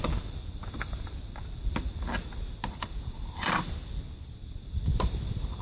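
Small clicks and clatter of a cassette being handled and loaded into the hinged cassette door of a TEAC Z-7000 cassette deck, with a sharper click about three seconds in and another near the end.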